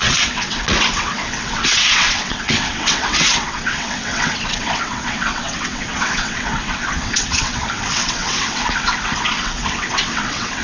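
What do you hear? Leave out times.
Dehner leather boots stomping and grinding a tub of ice cream on a flattened cardboard box: irregular crunches, cracks and wet squishes of the crushed carton and soft ice cream.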